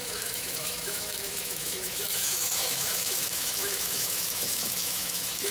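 Raw ground-beef hamburger patties sizzling and crackling in hot oil in a frying pan. The sizzle gets louder about two seconds in, as another patty is laid in.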